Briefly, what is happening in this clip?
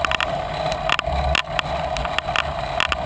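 Bicycle ridden over a bumpy grass and dirt trail, heard from a camera mounted on the bike: a steady low rumble and a steady hum, broken by frequent short rattles and knocks as the bike goes over bumps.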